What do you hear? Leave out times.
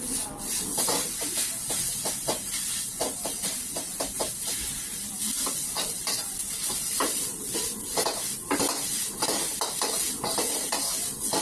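A long metal ladle scraping and knocking against a wok as fried rice is stir-fried.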